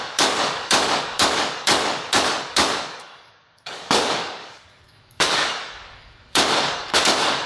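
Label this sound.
pistol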